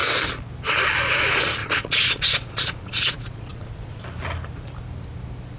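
Close-up eating sounds of a person sucking meat out of a lobster shell: two long slurps, then about six short crunching, smacking chewing sounds.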